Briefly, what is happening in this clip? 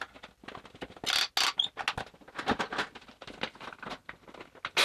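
Angle grinder cutting steel, throwing sparks.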